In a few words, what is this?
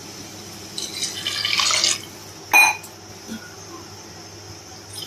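pouring water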